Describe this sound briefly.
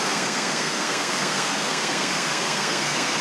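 Waterfall on a creek: the steady rush of water pouring over a rock drop.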